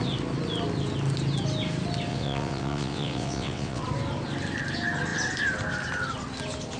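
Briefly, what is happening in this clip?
Birds chirping and calling over and over, many short quick chirps, with a steady low background noise underneath.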